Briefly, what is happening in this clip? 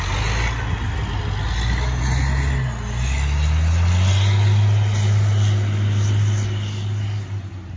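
Fire engine's diesel engine running as the truck drives past close by.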